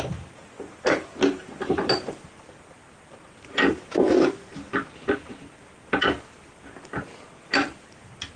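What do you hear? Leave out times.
A few scattered knocks and clinks.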